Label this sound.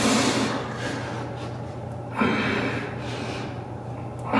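breathing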